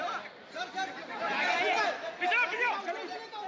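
Crowd chatter: many voices talking over one another at once, with no single clear speaker.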